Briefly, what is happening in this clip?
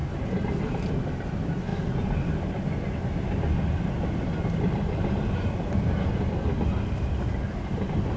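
Freight train cars rolling past at steady speed: a continuous rumble of steel wheels on rail that stays even throughout.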